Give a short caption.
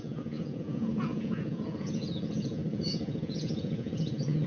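A motor engine running steadily with a low hum, with short bird chirps over it.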